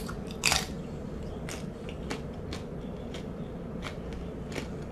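Close-miked chewing of deep-fried salt and pepper shrimp. Two sharp crunches near the start, then softer crunches and mouth clicks every half second or so.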